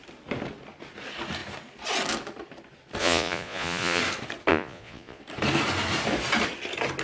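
Cardboard box lid being worked loose and lifted off: cardboard scraping and rubbing in several bursts, with a sharp knock about four and a half seconds in.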